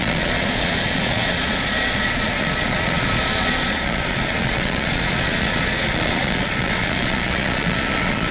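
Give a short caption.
Reciprocating single-side sawing machine running, its saw cutting lengthwise through a squared log; a loud, steady machine noise with a constant high tone.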